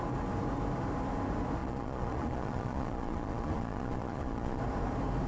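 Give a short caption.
Tokyo Metro 8000 series chopper-controlled train heard from inside the car, running with a steady rumble. A whine rises steadily in pitch as the train gathers speed.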